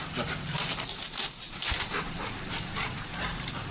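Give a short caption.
A Labrador retriever whimpering and panting.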